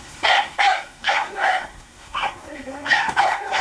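A dog barking repeatedly, with about eight short barks at irregular intervals.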